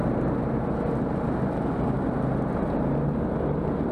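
Snowmobile engine running steadily while travelling along a snow track, a loud even drone with tracks and skis hissing over the snow.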